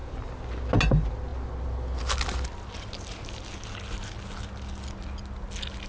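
Metal spoon clinking sharply against a ceramic plate about half a second in, with a few lighter taps and scrapes as rice is served, then faint ticks of a knife and fork carving roast lamb.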